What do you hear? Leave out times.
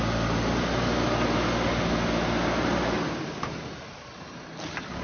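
JCB 3DX backhoe loader's diesel engine running under load as the front bucket pushes mud, its pitch stepping up and down with the throttle.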